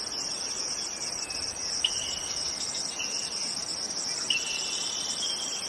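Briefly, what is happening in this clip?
Insect chorus: a steady high trill that never breaks, with short chirps scattered over it.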